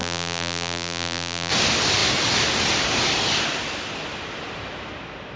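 Shinkansen bullet train passing through the station at high speed without stopping: a loud rush of air and rolling wheels that holds for about four seconds, then fades steadily as the train draws away.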